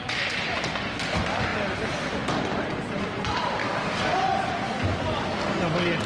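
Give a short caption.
Ice hockey game sounds in an echoing rink.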